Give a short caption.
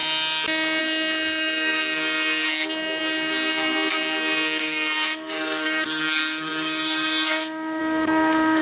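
Woodworking machines running and cutting pine boards, a sliding miter saw and a thickness planer.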